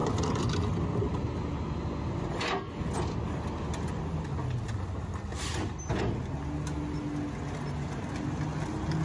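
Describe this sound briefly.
Split McNeilus rear-loader garbage truck's diesel engine running, rising and falling in pitch as the packer cycles, with repeated sharp bangs and knocks as carts are banged against the hopper and trash drops in.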